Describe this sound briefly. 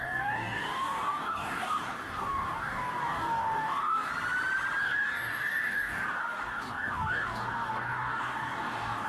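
Two-tone police sirens from a response car and vans, several wailing at once and out of step, so the rising and falling sweeps overlap, over steady traffic noise.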